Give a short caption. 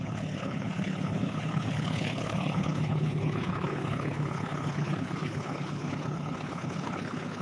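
Argo Parahyangan passenger train passing slowly.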